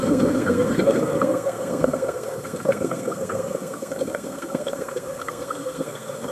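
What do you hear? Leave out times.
A scuba diver's regulator breathing underwater.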